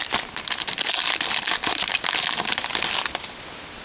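Crinkling and tearing of a hockey card pack's wrapper being opened, a quick run of crackles that stops a little over three seconds in.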